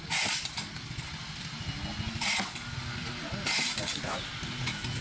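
A small engine running steadily at idle, broken by short hissing swishes every one to two seconds.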